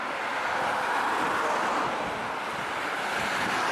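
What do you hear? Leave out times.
Keihan 3000 series electric train approaching round a curve and passing close by.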